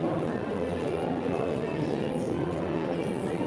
Charleroi, Belgique - Winter games
On a completely renewed square, there's a rink. Recording of the young people playing. After I made a walk into the shopping mall. Santa Claus is doing selfies with babies.